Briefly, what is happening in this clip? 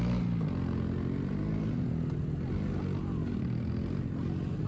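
ATV engines running as the machines are ridden, the pitch rising and falling with the throttle.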